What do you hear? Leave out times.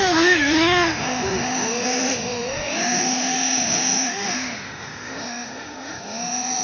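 Small nitro (glow-fuel) engines of radio-controlled trucks running hard, their high-pitched buzz rising and falling as the trucks accelerate and ease off across grass.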